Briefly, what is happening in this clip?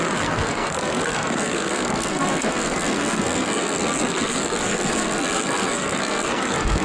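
Steady rush of a high, off-color creek flowing over a riffle.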